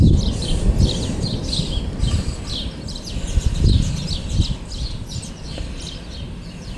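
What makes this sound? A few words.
thunder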